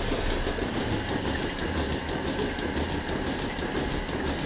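Rotary milking parlour machinery running: a steady mechanical rumble and hum with a rapid, even clatter of ticks, several a second, from the turning platform and the milking units.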